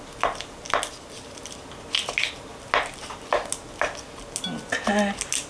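Wooden spoon knocking and scraping against a ceramic mixing bowl as lumps of butter are broken up and creamed by hand, in irregular sharp taps about two a second.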